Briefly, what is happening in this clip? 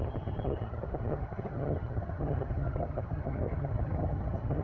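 Footsteps crunching and squeaking in fresh, deep snow as someone walks, over a steady low rumble of wind on the microphone.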